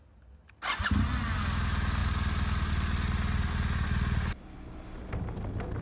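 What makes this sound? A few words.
motorcycle engine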